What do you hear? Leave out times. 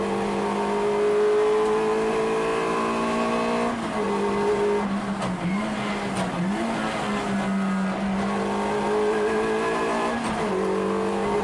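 Peugeot 106 rally car engine heard from inside the cabin, pulling away hard from the stage start and accelerating through the gears. The revs climb and drop sharply again and again at each gear change and lift.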